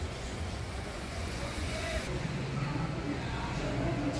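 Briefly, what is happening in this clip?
A vehicle engine running steadily, with people talking indistinctly.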